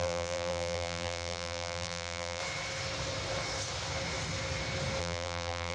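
Airbus A400M Atlas's four Europrop TP400-D6 turboprop engines running steadily as the aircraft taxis, an even propeller and engine roar with a steady whine held at one pitch.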